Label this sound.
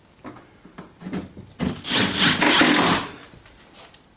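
cordless drill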